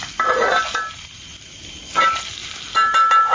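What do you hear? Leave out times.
Metal spoon scraping oil out of a pan in about seven short strokes, each with a thin squeak.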